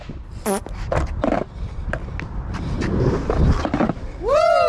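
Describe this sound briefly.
Skateboard decks knocking and clacking on concrete: a run of sharp clicks and knocks with a few duller thuds as a board is handled and stepped onto.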